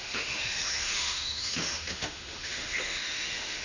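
Electric 2wd RC stadium trucks racing on dirt: a high-pitched motor whine that rises and falls as the trucks speed up and slow down, with several sharp knocks from the trucks on the track.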